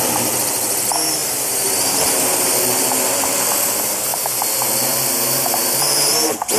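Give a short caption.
Parrot AR.Drone 2.0 quadcopter's four electric motors and propellers whining in flight, the pitch wavering up and down as the motors change speed.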